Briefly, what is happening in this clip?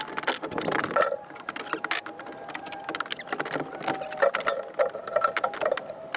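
Irregular clicks, knocks and scrapes of work on the wooden floor of a solar wood kiln: a broom sweeping, wood being handled and footsteps on the plywood.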